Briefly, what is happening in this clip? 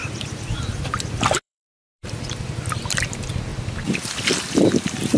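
Hands squelching and churning through wet mud and shallow water.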